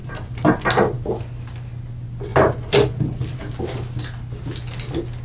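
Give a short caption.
Wooden knocks and bumps as a wooden frame-and-panel assembly is set down and shifted on a workbench.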